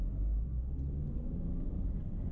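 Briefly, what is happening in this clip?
Car engine and road noise heard from inside the cabin.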